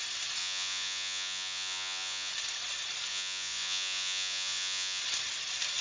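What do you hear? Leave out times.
Pork and bean sprouts sizzling in a frying pan while being stirred with chopsticks: a steady frying hiss with a few faint clicks.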